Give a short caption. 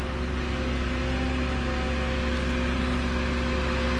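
Ford 9700 tractor's six-cylinder turbo diesel running steadily under load as it pulls a reversible plough.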